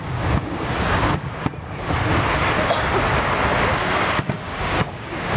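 Steady rushing noise of wind buffeting the microphone and surf, with a deep rumble underneath and a few brief dips in level.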